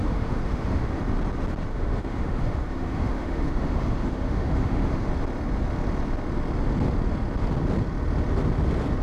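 Motorcycle running steadily at road speed, its engine under a constant rush of wind and road noise on the rider's microphone.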